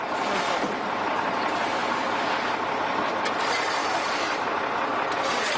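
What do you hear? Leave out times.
A truck engine running steadily, with metal shovels scraping and scooping wet flood mud off cobblestones.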